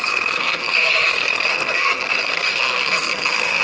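A small speaker driver playing loud, with several PKCELL AA batteries buzzing and rattling as they bounce on its cone.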